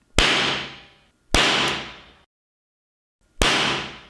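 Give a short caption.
Small 3D-printed metal rocket engine firing spark-ignited oxyhydrogen in pulses.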